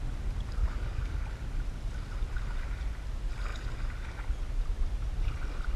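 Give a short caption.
Canoe being paddled across a lake.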